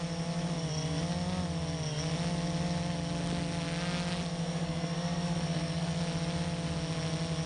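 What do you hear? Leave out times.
Blade 350QX quadcopter's four brushless electric motors and propellers, heard from the camera mounted on the drone. The motors spin up at a low idle.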